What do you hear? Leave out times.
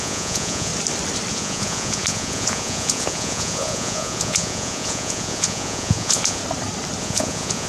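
Small wood fire crackling under a grilling fish, with irregular sharp pops over a steady hiss.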